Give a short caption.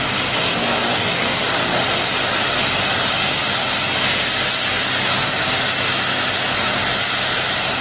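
High-pressure water jet at 500 bar spraying in a continuous loud hiss, over the steady hum of the jetting unit's pump engine.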